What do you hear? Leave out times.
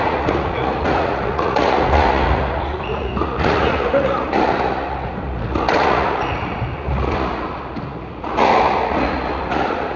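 Squash rally.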